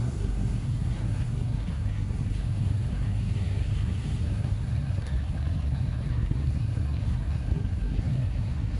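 A motor vehicle's engine idling steadily close by: a low, even rumble.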